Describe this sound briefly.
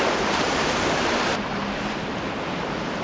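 Steady rush of wind on the microphone and waves washing.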